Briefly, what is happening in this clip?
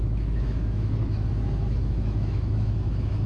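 Fishing boat's engine running steadily under way, a low, even drone.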